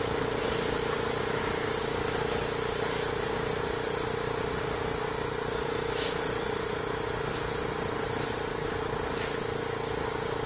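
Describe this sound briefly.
Motorcycle engine running at a steady cruise with wind and road noise.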